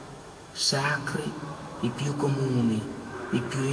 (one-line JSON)
{"title": "central pavilion, Giardini, Venice - Fabio Mauri e Pier Paolo Pasolini alle prove di Che cosa è il Fascismo 1971, 2005", "date": "2015-05-06 18:54:00", "latitude": "45.43", "longitude": "12.36", "altitude": "5", "timezone": "Europe/Rome"}